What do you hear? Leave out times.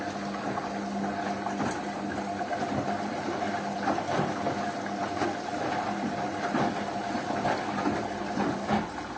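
Two front-loading washing machines, a Hotpoint Ariston and a Rainford, running a wash: water swishing in the drums with scattered short clicks and knocks.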